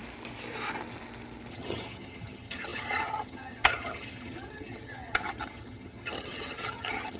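Sausages sizzling in a frying pan while they are stirred about, with one sharp clack a little before the middle.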